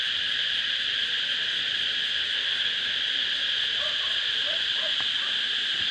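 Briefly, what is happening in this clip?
Steady chorus of forest insects, a continuous high shrill drone at an even level.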